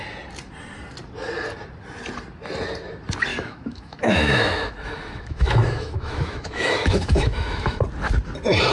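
A man panting and gasping hard during burpees, close to the microphone, with a loud grunt about three and a half seconds in and several low thumps in the second half as he drops to the ground and jumps back up.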